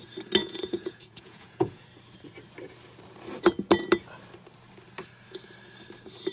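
A plastic drain strainer and fingers clicking and clinking against a stainless steel sink as the strainer is pressed and worked in the drain. The sharpest clicks come in a quick cluster about three and a half seconds in, with more near the end.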